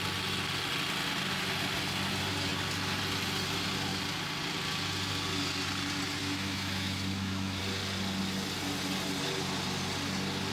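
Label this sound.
lawn mower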